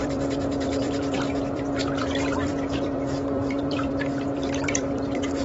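A steady low hum with faint small ticks scattered through it.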